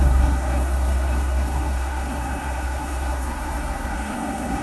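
Small cordless airbrush compressor running under load with a steady motor hum, with air hissing out through the airbrush while its trigger is held down. The sound gets a little quieter about one and a half seconds in.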